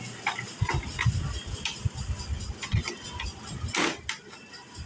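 Plastic clicks, knocks and light thumps as a hand pulls and pushes the drum unit in its slot inside an open HP Color Laser 150a printer, with a louder clatter about three and a half seconds in.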